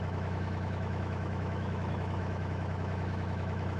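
Narrowboat's diesel engine running steadily at cruising speed, an even low drone.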